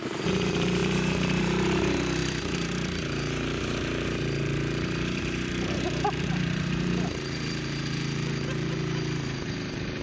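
Small engine of a sickle bar mower running steadily under load, with a rapid mechanical clatter.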